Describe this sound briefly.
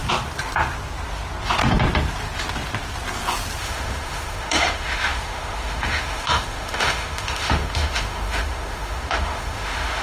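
Metal spoon and spatula tapping and scraping against a flat tawa while spreading ghee and oil over a frying chapati, in irregular clicks and knocks.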